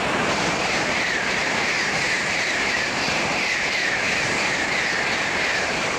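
N700-series Shinkansen bullet train passing through a station at high speed: a loud rush of air and wheels on rail with a quick rhythmic beat, about three a second, as the cars go by, thinning near the end as the tail car passes.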